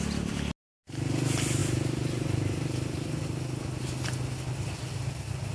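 Steady low engine drone, an engine running at a constant idle, with a couple of faint clicks; the sound drops out completely for a moment about half a second in.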